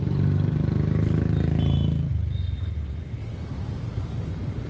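A motor vehicle's engine rumbles loudly for about two seconds, then drops away to a steadier, quieter road rumble.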